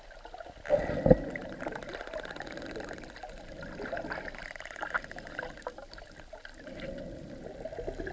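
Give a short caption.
Underwater sound: a steady wash of water with bubbling, sharp clicks now and then, and faint gliding whistle-like sounds, fitting wild dolphins vocalising close to the camera.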